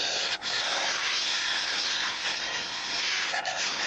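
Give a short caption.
Skateboarding on concrete: wheels rolling, with a few sharp clacks of the board, under the constant loud hiss of old camcorder audio.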